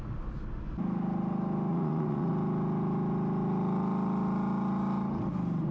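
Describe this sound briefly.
2016 Ford Mustang Shelby GT350's straight-piped 5.2-litre flat-plane-crank V8, long-tube headers and exhaust valves open, droning loudly at steady revs.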